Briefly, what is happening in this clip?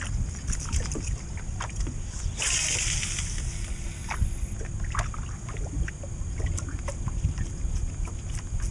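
A fishing cast made with a baitcasting rod and reel.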